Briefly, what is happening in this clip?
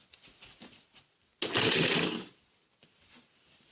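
A small motorised toy car driving over carpet.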